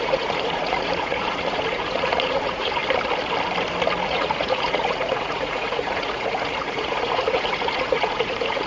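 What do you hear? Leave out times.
Water pouring in a thin stream from a pipe spout and splashing onto rocks into a shallow stream: a steady splashing and trickling.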